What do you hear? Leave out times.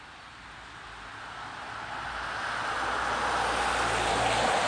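A vehicle passing on a wet road.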